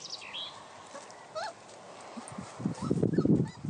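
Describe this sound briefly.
Entlebucher Mountain Dog puppies whining and yipping.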